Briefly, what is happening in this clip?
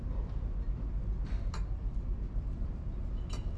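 Steady low drone of a car ferry's engines and machinery.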